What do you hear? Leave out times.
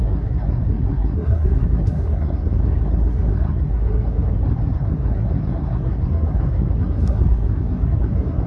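Steady low rumble of a car's tyres and engine heard inside the moving cabin on an expressway.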